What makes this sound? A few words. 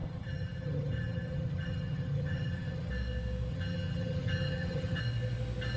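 passenger train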